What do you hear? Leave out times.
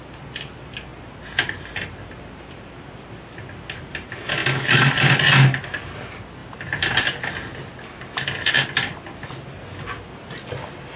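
Scattered clicks, taps and rattles of small metal parts and hand tools being handled while a model steam traction engine is reassembled.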